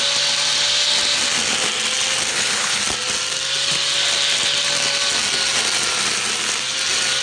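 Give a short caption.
Homemade electric string trimmer, a repaired motor spinning nylon line, whining steadily as it cuts grass.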